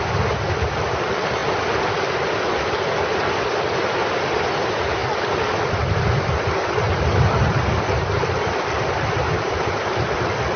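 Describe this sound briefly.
Steady rushing noise with wind buffeting the microphone in low, irregular gusts.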